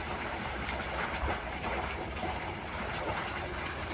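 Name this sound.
pouring water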